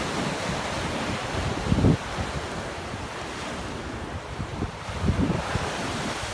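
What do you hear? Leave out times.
Small ocean waves breaking and washing up the sand as a steady surf wash. Wind buffets the microphone.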